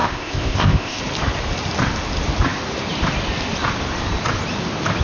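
Australian Stock Horse gelding cantering on a sand arena, its hoofbeats falling in a steady rhythm of a little under two strides a second.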